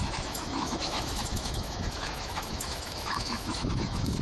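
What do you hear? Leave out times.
Two pit bull puppies play fighting.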